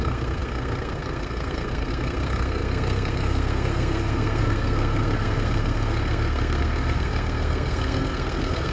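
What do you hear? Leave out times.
Scania DC9-16-230 five-cylinder diesel engine of a Scania K230UB bus running steadily, a loud turbo whine held over the low engine note.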